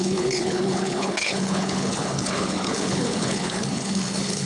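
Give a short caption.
Food sizzling and crackling in hot oil.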